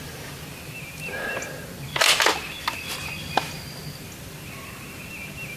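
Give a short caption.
A Savage B22 FV-SR bolt-action .22 LR rifle.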